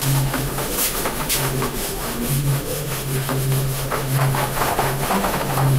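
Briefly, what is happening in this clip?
Whiteboard duster rubbing marker ink off a whiteboard in repeated, irregular wiping strokes, faint.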